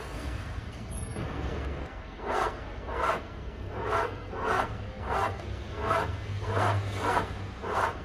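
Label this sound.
car starter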